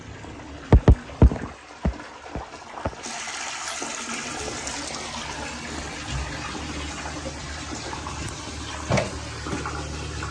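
Water being pumped into a snake's burrow to flush out a monocled cobra, gushing and splashing. A few loud sharp knocks come about a second in. From about three and a half seconds in there is a steady hiss of running water over a low motor hum.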